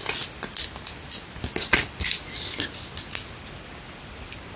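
Pages of a small paper instruction booklet being flipped through by hand: a quick run of crisp paper flicks and rustles that stops about three seconds in.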